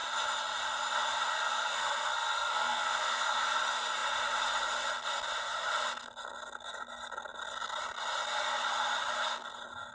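Jet engines of an Airbus A320-family airliner running steadily as it turns on the runway. The engine noise drops off briefly twice, about two-thirds of the way through and again near the end.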